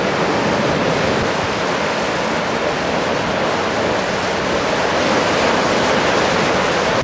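Sea surf breaking and washing over rocks along the shore, a steady loud rushing that cuts off suddenly near the end.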